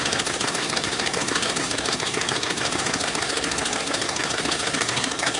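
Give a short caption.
Stuart triple expansion model steam engine running on steam: a fast, steady mechanical beat from its cranks, valve gear and exhaust, with steam hissing.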